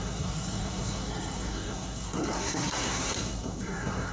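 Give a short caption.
Chickpeas and chickpea paste sizzling in hot oil and masala in a metal pan, being fried.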